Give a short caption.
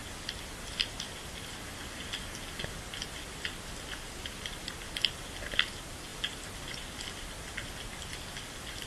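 Underwater ambience heard through the sealed housing of a Water Wolf inline camera resting on the seabed: a faint, steady hiss with many irregular small clicks and ticks, a few slightly louder.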